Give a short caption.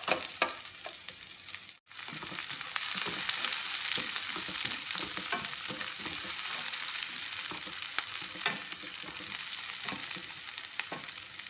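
Sliced onions sizzling in hot oil in a pan while being stirred with a spatula.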